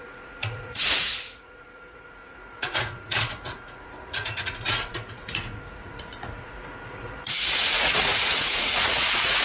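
Plasma cutter torch blowing air: a short puff of hiss about a second in, a scatter of clicks, then a loud steady hiss from about seven and a half seconds in. The air is flowing, but the torch is not striking an arc, a sign the cutter is still faulty.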